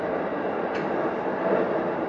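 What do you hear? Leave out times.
Keihin-Tohoku Line E233-series electric commuter train running along the line: steady rolling noise of steel wheels on rail, with a faint motor hum and a couple of light clicks.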